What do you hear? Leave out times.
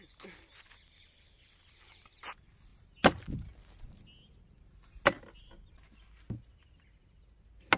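Knife chopping through raw green mango and striking a wooden cutting board.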